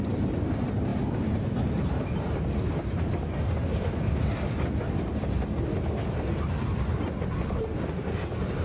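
Loaded covered hopper cars of a heavy cement train rolling past close by, their steel wheels clicking over the rail joints in a steady clickety-clack.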